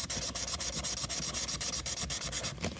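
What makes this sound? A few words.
marker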